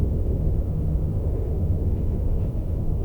Low Plane, Malvern, Worcestershire, UK - Low Plane 2am
At 2am a large low flying aircraft approaches from Bredon Hill to the east and is instantly silenced as it crosses the line of the Malvern Hills. This is an unattended overnight recording. Recorded on a MixPre 6 II with 2x Sennheiser MKH 8020s.